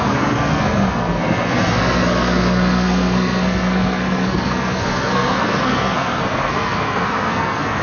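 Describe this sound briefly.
Road traffic at a multi-lane intersection: a steady wash of car engines and tyres, with a few vehicles passing close.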